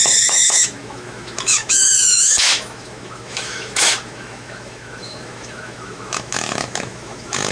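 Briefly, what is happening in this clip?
Bernzomatic propane torch with HHO gas fed into its head, hissing with a whistling edge in two long spells.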